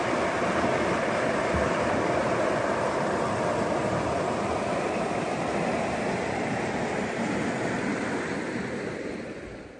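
Shallow stream running fast over stones below culvert pipes, a steady rush of water that fades out near the end.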